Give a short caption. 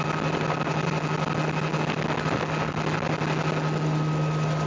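Helicopter in flight heard from inside the cabin: the engine and rotor give a loud, steady drone with a constant high whine above it.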